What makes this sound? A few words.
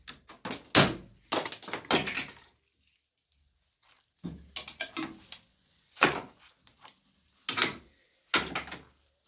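hammer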